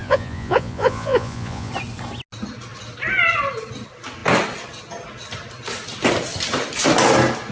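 A cat with a can stuck over its head meows once, a long falling call, about two and a half seconds in, followed by two noisy bursts, the louder one about six and a half seconds in. Before that, a few short high animal calls are heard.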